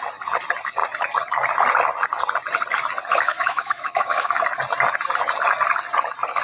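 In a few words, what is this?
boiling curry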